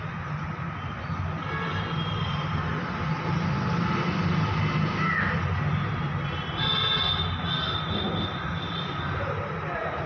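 Outdoor ambience: a steady low rumble like distant traffic, with a few short high chirps and calls over it. The loudest call comes about six and a half seconds in.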